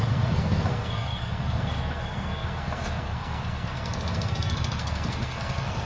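A steady low motor rumble, with a faint high-pitched tone that comes and goes and a rapid faint ticking near the end.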